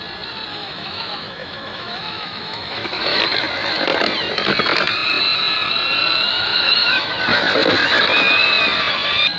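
Traxxas TRX-4 RC crawler's electric motor and geartrain whining, the pitch shifting up and down with the throttle. A few sharp knocks come about three and a half seconds in and again about seven and a half seconds in as the truck climbs over rock.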